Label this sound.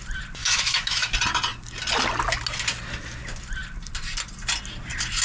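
water splashing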